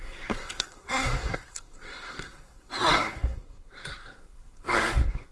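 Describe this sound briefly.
Heavy breathing of a hiker climbing a steep rocky path.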